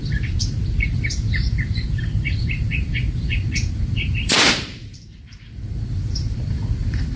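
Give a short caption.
A single loud shot from a custom .45-calibre big-bore dump-valve PCP air rifle.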